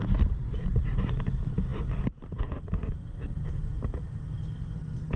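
Wind buffeting the camera's microphone, a steady low rumble, with a few light handling knocks and a short dip about halfway through.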